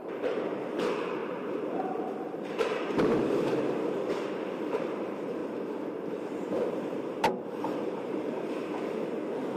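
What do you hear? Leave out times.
Ice hockey play on an indoor rink: continuous scraping of skate blades on ice.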